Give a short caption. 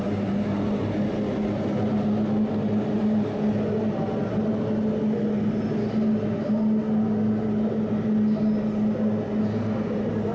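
Kyotei racing boats' two-stroke outboard engines running flat out together, a steady high drone.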